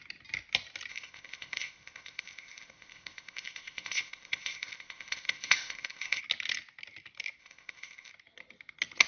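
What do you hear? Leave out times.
Hand-cranked wooden automaton mechanism clicking and clattering as its wooden and brass gears, cams and levers turn, in uneven runs of clicks with short pauses between.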